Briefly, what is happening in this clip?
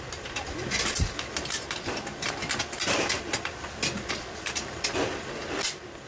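Scattered light clicks and taps of hands working a bolt and fittings into a salon chair's stainless-steel armrest frame during assembly.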